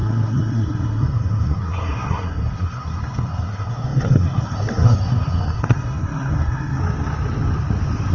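Engine and road noise of a vehicle driving slowly, heard from inside with the window open. A short car horn toot sounds about two seconds in, and there are a few knocks around the middle.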